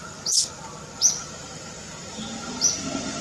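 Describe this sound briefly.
Forest ambience.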